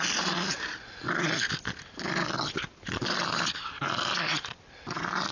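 Yorkshire terrier growling in play while mouthing and tugging at a man's forearm. The growls come as a string of short rumbles, one after another, with brief breaks between them.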